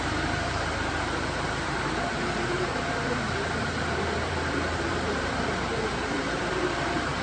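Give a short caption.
Kubota M5-111D tractor's four-cylinder diesel engine idling steadily, a constant low hum under an even hiss.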